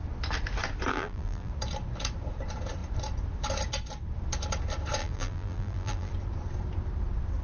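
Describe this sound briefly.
Metal clinks and clicks from a mounting bracket, bolts and nuts being fitted by hand onto a CoolerWorx short-shifter box, coming irregularly in small clusters over a steady low rumble.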